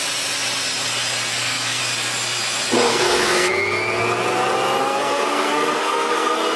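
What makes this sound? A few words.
power saw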